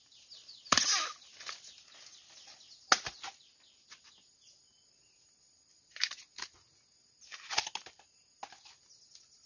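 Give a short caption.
Irregular bursts of rustling and tearing of plant material, with a few sharp clicks, over a faint steady high-pitched tone.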